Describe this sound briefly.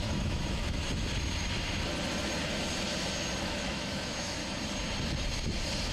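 Eurocopter EC130 air-ambulance helicopter running on the ground with its rotor turning: a steady high turbine whine over the rotor's rushing wash.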